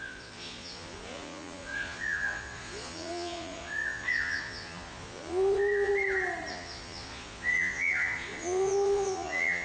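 Birds calling: short high chirps and quick rising notes repeating every second or two, with a lower, drawn-out arching call a few times.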